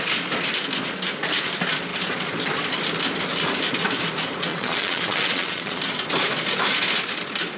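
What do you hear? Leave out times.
An RVZ-6M2 tram running along the track, heard from inside the passenger car: steady wheel-and-rail rumble with constant fine clattering.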